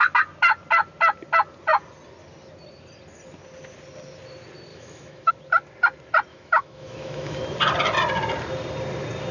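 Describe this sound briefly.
Wild turkey yelping.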